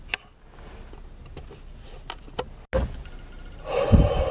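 A few faint clicks, then near the end a man's loud, breathy exhale close to the microphone: a hunter winded with excitement right after dropping a buck.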